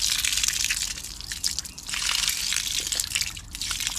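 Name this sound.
water spray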